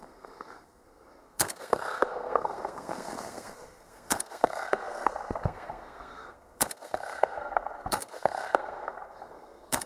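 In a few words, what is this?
rifle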